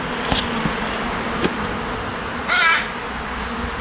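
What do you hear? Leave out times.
Honeybees humming steadily around open hives.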